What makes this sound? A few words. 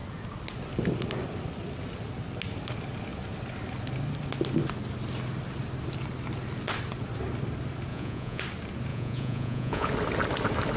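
cooking pot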